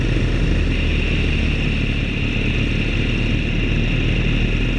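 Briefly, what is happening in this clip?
Paramotor engine and propeller running at high revs.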